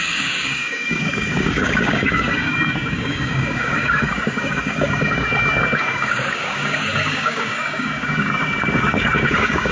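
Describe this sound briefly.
Scuba regulator breathing underwater.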